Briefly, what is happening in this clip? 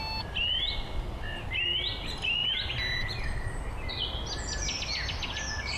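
Songbirds calling at dawn.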